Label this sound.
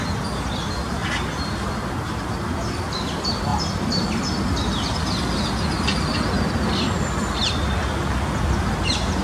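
bird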